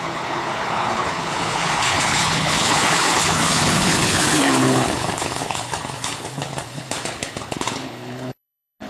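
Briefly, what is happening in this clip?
Two rally cars in turn driving hard past on a gravel forest stage, engines revving and changing gear.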